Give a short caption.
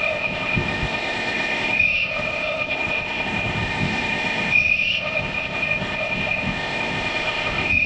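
CNC router spindle whining steadily while its small bit carves a 3D relief into wood.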